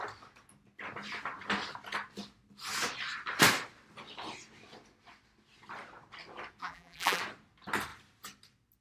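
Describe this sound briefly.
Pen writing on a notebook page.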